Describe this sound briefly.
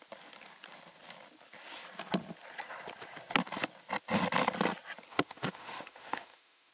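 Scraping and rustling right against a cat-worn camera as the cat moves, with many sharp clicks and knocks.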